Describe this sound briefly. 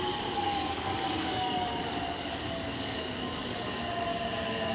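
JR West local electric train coming into the station and slowing down, its wheels rumbling on the rails.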